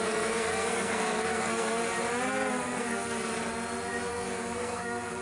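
DJI Mavic Air 2 quadcopter hovering overhead, its propellers buzzing with a whine whose pitch wavers up and down as the motors keep adjusting speed. It is flying on a freshly replaced left front motor and holding a hover that is a little unstable.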